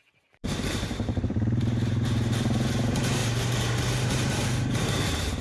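Quad bike (ATV) engine running steadily as it is driven, towing a wheeled lamb creep feeder. The engine comes in abruptly just under a second in.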